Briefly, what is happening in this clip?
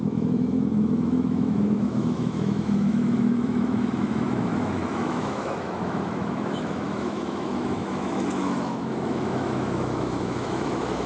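Scania P380 truck's diesel engine running as it pulls a low-loader carrying a crawler crane, mixed with road traffic: motorcycles and cars passing by. The engine note rises and falls.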